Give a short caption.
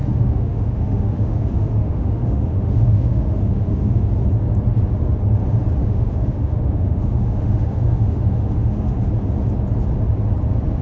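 Steady low rumble of a car driving: engine and tyre noise at an even pace.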